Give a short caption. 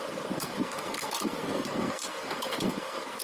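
Noritake Charlotta Gold porcelain plates, cups and saucers clinking as they are set down and shifted against each other, many sharp clinks at irregular intervals, over a steady background hum.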